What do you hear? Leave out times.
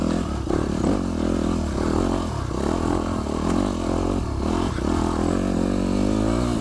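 Yamaha YZ250F's four-stroke single-cylinder engine running hard, its revs rising and falling with the throttle.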